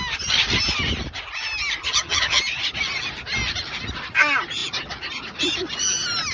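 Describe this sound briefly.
A flock of gulls calling, many short harsh cries overlapping densely, some dropping in pitch.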